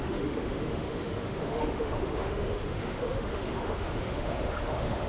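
Muffled, steady rushing and bubbling of fast-flowing stream water, heard from a camera held under the surface.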